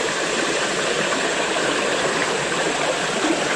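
Steady rushing of a small creek's moving water.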